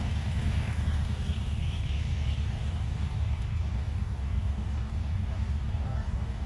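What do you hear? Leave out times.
A vehicle engine running steadily, a low rumble throughout.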